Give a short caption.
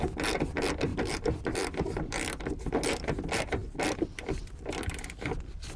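Ratchet wrench with a 14 mm socket clicking rapidly as it runs down a seat belt's lower anchor bolt.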